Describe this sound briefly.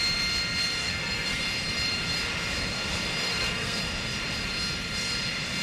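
AV-8B Harrier's Pegasus vectored-thrust jet engine in the hover.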